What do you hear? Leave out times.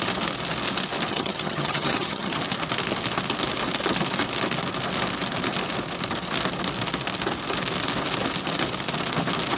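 Rain falling on a car's roof and windshield, heard from inside the car: a steady, dense patter of many small drop impacts.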